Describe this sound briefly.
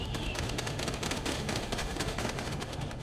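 Wild birds in a colony: a dense run of rapid clicks and chatter.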